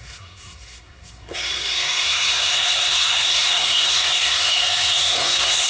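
A small electric motor, like a power tool's, starts about one and a half seconds in, its whine rising briefly and then running steady. It grows louder, with a brighter hiss, near the end.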